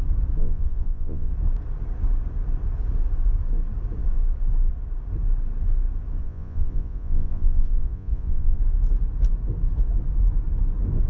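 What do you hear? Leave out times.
Car driving on city streets: a steady low rumble of road and engine noise.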